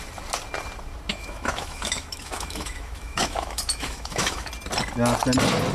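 Footsteps crunching and clinking over broken clay roof tiles and charred debris, about two or three steps a second. A man starts to speak near the end.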